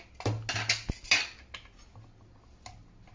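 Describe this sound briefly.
Metal clanks of an aluminium pressure cooker's lid and a steel spoon against the pot.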